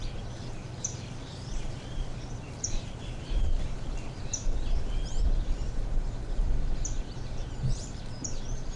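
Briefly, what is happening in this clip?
Small birds chirping and singing in many short, overlapping calls.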